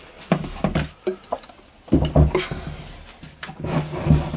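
Knocks and thuds of a small water-filled oak barrel being handled and turned over on a table, several irregular bumps, the loudest a little after two seconds in.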